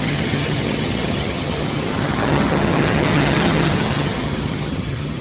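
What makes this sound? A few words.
ocean waves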